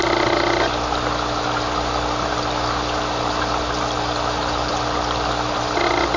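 Water bubbling and trickling from an air-driven aquarium sponge filter. A steady hum over it drops out about half a second in and comes back near the end.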